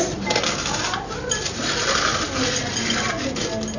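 Dry petit-beurre biscuits broken and crumbled by hand into a glass bowl: a dense run of small crunches and crackles, with pieces clicking against the glass.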